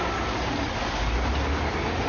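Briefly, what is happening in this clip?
Heavy earthmoving machinery at work: diesel engines running steadily with the clanking and squealing of steel tracks.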